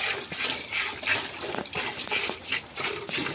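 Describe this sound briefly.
Milk squirting from a cow's teats into a plastic bucket during hand milking, in a quick, even rhythm of streams.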